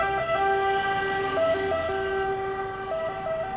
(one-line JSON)
{"title": "Via S.Giovanni in Laterano", "date": "2011-10-15 16:05:00", "latitude": "41.89", "longitude": "12.50", "altitude": "55", "timezone": "Europe/Rome"}